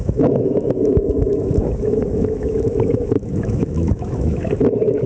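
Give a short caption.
Underwater sound picked up by a camera in its housing: a steady low rumble of water with a constant hum, and scattered faint clicks throughout.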